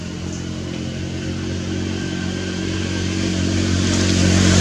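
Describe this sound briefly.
A motor vehicle driving past.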